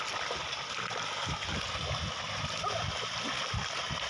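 Muddy water splashing irregularly as a pair of bullocks pull a plough at speed through a flooded paddy field, their hooves and the plough churning the mud and water.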